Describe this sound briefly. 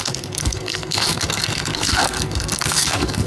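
Foil wrapper of a Pokémon TCG booster pack being torn open and crinkled in the hands: a dense run of crackling rustles and small snaps.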